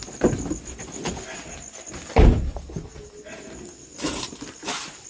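A car door shut with a single heavy thunk about two seconds in, with lighter knocks and clatter from handling the car around it.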